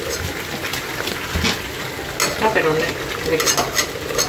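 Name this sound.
cooking pot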